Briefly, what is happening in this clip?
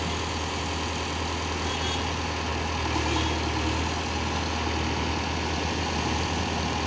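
JCB 3DX backhoe loader's diesel engine running steadily as the machine works, with a few short knocks.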